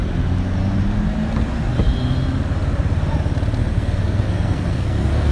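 Engine of a motor vehicle running as it drives slowly along a street, a steady low hum over road rumble, its pitch drifting up slightly now and then.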